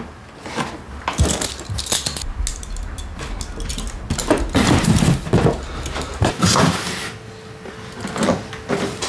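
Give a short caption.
Items being handled and dropped into cardboard boxes, with metal handcuffs jangling and cardboard rustling in irregular clinks and knocks.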